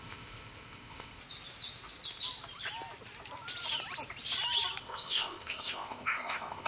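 Animal calls begin about one and a half seconds in: a run of short chirps and squeals, loudest in the middle, then quicker pulsing calls near the end.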